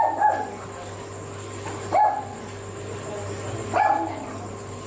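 A dog barking: two barks in quick succession at the start, then single barks about two and four seconds in.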